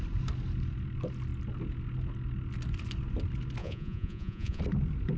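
Spinning reel being cranked in quick small ticks as a speckled trout on a float rig is reeled in and swung aboard, over a steady low rumble, with a single knock about four and a half seconds in.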